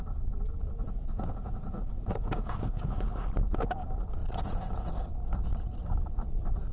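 Bus engine and road rumble heard from inside the cabin. About one and a half to three and a half seconds in, a burst of scraping and rustling comes from the camera being handled against clothing.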